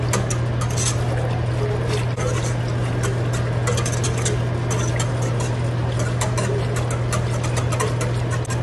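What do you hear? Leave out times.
Wire whisk stirring thick, hot champurrado in a pot as the masa cooks and thickens: soft liquid sloshing with many light clicks of the whisk against the pot. Under it runs a steady low hum.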